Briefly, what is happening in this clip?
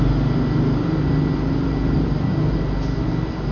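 A low, steady mechanical rumble, like an engine, slowly fading over the stretch, with a faint steady high whine beneath it.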